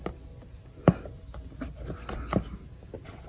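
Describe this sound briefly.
Hand embroidery in a hoop on a cap: a needle clicks through the stiff fabric now and then.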